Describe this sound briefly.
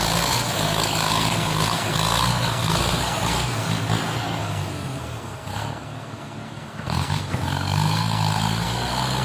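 Kubota M95 farm tractor's diesel engine working under load as it pulls a rotary tiller through heavy mud, its pitch rising and falling as the throttle changes.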